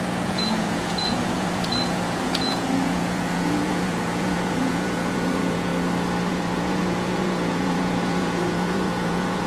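Maytag 45-pint dehumidifier running with a steady compressor-and-fan hum and rattle; the owner puts the rattle down to the water bucket vibrating from the compressor. Four short high beeps from its control panel come in the first few seconds as the humidity setting is stepped up.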